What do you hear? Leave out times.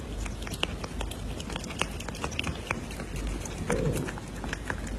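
Kitten licking from a spoon: faint, irregular small clicks and smacks of its tongue and mouth, over a low steady hum.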